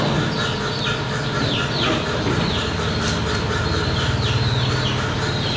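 Small birds calling: a run of short chirps that fall in pitch, about two a second, over a low steady hum.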